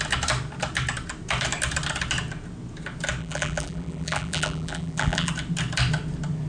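Computer keyboard keystrokes: typing in quick irregular runs, with a short pause about two seconds in.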